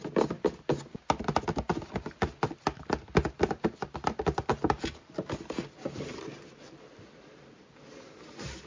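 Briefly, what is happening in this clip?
Close-up crinkling and rustling of tape-covered paper craft pieces being handled, with small taps and scratches from paper fingernail tips.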